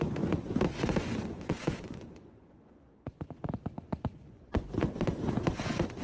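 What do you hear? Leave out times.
Multi-shot ground firework cake (Vietnamese Defence Ministry 'BQP' fireworks) firing in volleys of rapid sharp cracks and crackling pops.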